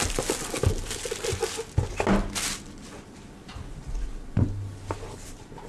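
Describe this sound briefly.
Plastic shrink-wrap being torn off a sealed trading-card box, crinkling and tearing, mixed with cardboard scraping as the box is opened and handled, and scattered sharp taps and knocks throughout.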